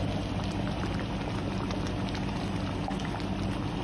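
Onion gravy bubbling in a skillet of pork chops, with small scattered pops over a steady low hum, and one sharper tick about two and a half seconds in.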